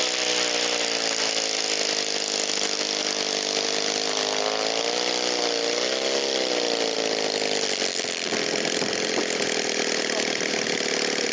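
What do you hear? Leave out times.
Small single-cylinder engine of a radio-controlled model aircraft running at low throttle while taxiing, its pitch rising and falling with the throttle several times.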